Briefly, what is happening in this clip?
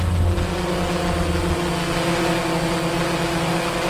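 Camera drone's motors and propellers humming steadily, the pitch shifting a few times as it manoeuvres, with wind noise on the microphone.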